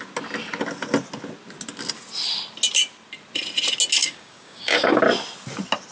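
Hands and a screwdriver working on the metal-bodied Black & Decker D520 drill: quiet, irregular small clicks, taps and scrapes, with a few sharper clicks in the middle and a longer scrape about five seconds in.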